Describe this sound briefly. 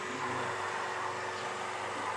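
Electric jet-washer pump for AC cleaning running steadily with a constant hum.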